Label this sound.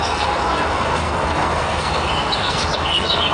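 outdoor ambience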